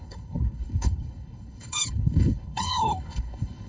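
A toddler lets out two short, high-pitched squeals, about two and three seconds in, the second rising then falling. Low rumbling and a few soft knocks run underneath.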